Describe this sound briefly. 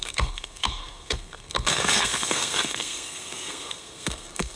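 Wood being chopped.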